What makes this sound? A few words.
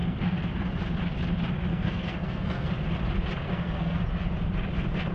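steam locomotive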